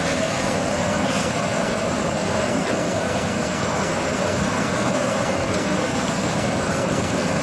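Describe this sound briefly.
Busy street ambience: steady traffic noise from passing vehicles.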